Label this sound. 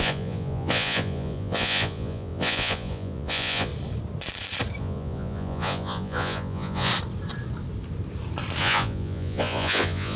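scraping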